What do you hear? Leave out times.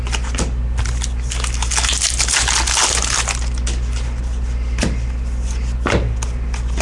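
Trading cards being handled and flipped through by hand.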